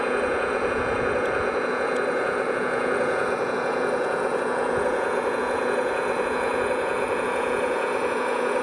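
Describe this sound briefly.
Radio-controlled Volvo A45G articulated dump truck model running steadily, a constant engine sound with a steady whine over it.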